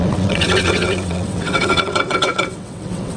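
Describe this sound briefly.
Steel sauté pan on a gas range: oil being poured in.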